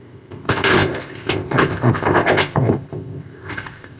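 A deck of large oracle cards being shuffled by hand: a run of soft, irregular swishes and taps as the cards slide over one another.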